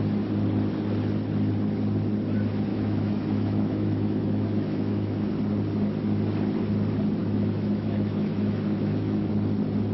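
Catamaran's engines running steadily, a loud, even, deep hum.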